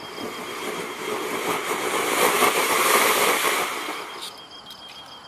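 Ground firework fountain, a 200 g consumer cone, spraying sparks with a hiss and fine crackle that builds to a final surge and then dies away about four and a half seconds in as it burns out.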